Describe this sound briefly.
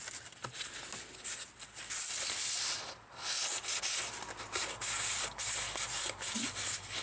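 Paper rustling and sliding as the pages of a handmade junk journal are handled and turned and a paper tag is drawn from its pocket, coming in irregular spells with short pauses and small clicks.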